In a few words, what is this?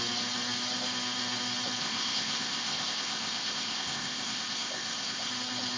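blender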